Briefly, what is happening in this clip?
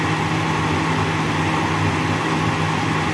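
Electric countertop blender running steadily with a constant motor whine, blending a batch of pumpkin punch.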